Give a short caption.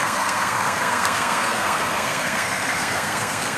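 Road traffic passing close by.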